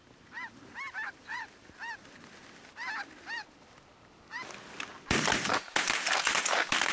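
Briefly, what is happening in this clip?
Snow goose calls, short arched honks repeating over and over from the flock.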